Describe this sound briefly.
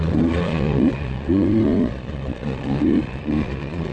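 KTM 300 XC two-stroke dirt bike engine, heard from the rider's seat, revving hard and backing off over and over as the throttle is opened and closed in short bursts.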